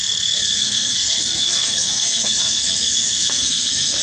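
Steady, continuous chorus of insects buzzing at a high pitch, with two faint ticks in the second half.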